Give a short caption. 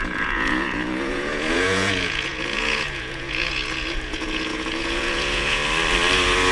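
Kawasaki KX500 two-stroke single-cylinder motocross engine under hard riding on ice, its note climbing and dropping again and again as the throttle is opened and closed through the corners, over a steady hiss.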